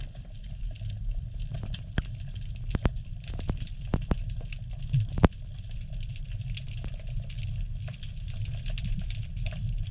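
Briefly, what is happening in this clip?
Underwater ambience picked up by the camera.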